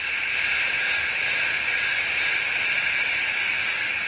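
A steady, high-pitched hiss that begins to fade near the end.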